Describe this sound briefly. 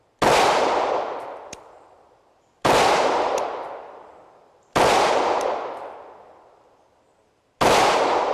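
Glock G45 9mm pistol firing slow, deliberate single shots.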